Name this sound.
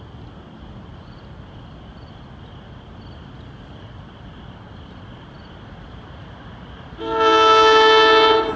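train horn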